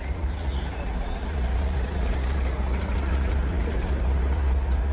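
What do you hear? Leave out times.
White Mercedes hearses passing slowly at close range, their engines and tyres making a steady low rumble.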